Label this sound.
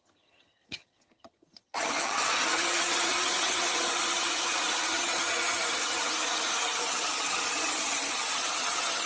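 electric chainsaw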